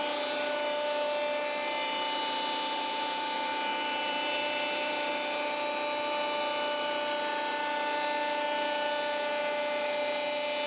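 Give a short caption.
Hydraulic pump unit of an Alpha 60-ton compacting press running with a steady whine.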